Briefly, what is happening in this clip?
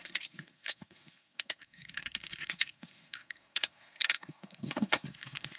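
Scattered sharp plastic clicks and taps.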